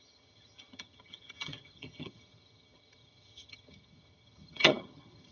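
Upright 12 V camping fridge (Bushman DC85-X) being handled: light knocks and rustles as a drink can is taken out, then one sharp, loud snap about four and a half seconds in as the fridge door is shut.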